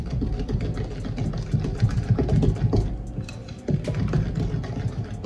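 Wooden spoon stirring thick cornbread batter in a mixing bowl: a steady run of small clacks and scrapes as the spoon knocks and drags against the bowl.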